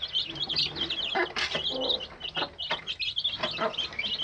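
Newly hatched chicks peeping rapidly and continuously at a high pitch, with a few short taps among them as the birds peck at starter feed in the tray.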